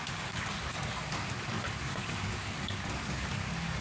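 Low steady background rumble with scattered faint ticks and clicks, and one short high chirp about three seconds in.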